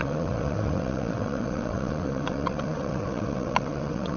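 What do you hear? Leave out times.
Motorcycle running on the move, a steady engine and wind or road noise with scattered sharp ticks.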